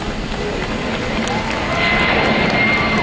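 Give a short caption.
Jet engines of a Boeing 747-400 freighter on a low flyby.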